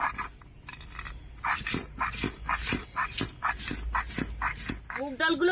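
Roasted whole spices (cumin, coriander seed, dried red chillies and bay leaves) being crushed on a stone grinding slab with a stone roller. It is a steady run of crunching strokes, about four a second.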